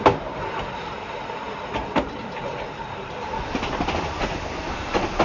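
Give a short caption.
Two-foot narrow-gauge railway carriage running along the track: a steady rumble of wheels on rail, with sharp clicks over the rail joints.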